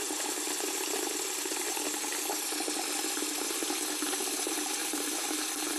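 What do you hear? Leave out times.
Bathroom sink filling from a running tap: a steady rush of water pouring into the basin.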